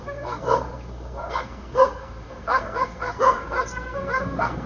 S.G. Bosco Street, Pavia, Italy - barking dogs
dogs barking in the country. a Car passes on the dirt road with puddles.
28 October, 11:15